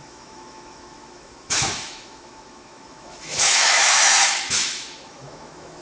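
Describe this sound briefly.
Park Industries TITAN CNC stone router letting off compressed air as it starts its program.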